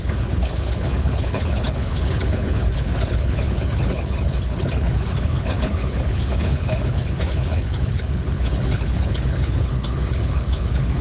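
Diesel-electric locomotive EGM621 running, heard from inside its cab: a steady, heavy engine and wheel rumble with faint ticks. A multi-tone air horn sounds its last short note just as the sound begins.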